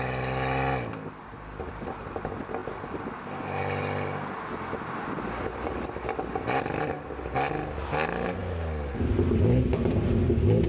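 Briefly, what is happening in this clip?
Opel Signum's 3.2-litre V6 engine and exhaust in several spliced takes.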